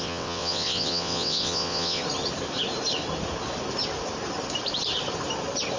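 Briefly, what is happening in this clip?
Small garden songbirds chirping and calling: many short, high notes.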